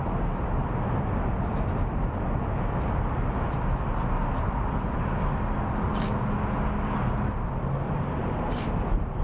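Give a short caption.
Steady outdoor rumble of road traffic.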